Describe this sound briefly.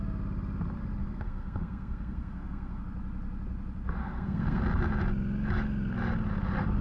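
Road ride heard through a moving camera.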